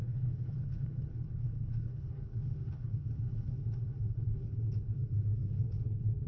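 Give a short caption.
Low, steady rumbling drone, with a few faint clicks scattered through it.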